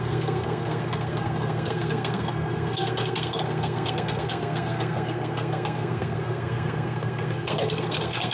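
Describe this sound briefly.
Wire whisk beating egg yolks and oil in a glass bowl to make mayonnaise, heard as several bursts of rapid clinking against the glass. A steady low hum sits underneath throughout.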